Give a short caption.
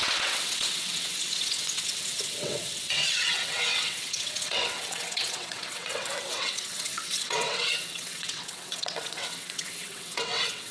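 Hot oil in a kadai sizzling steadily with deep-frying pakodas.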